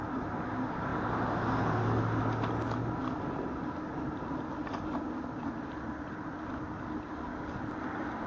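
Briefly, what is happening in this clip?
Cars passing on the road alongside a moving bicycle.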